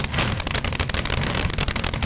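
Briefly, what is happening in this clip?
Several supercharged front-engine dragster engines running on nitromethane, idling together with a loud, steady, rapid crackling cackle.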